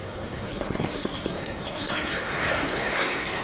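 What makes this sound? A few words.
footsteps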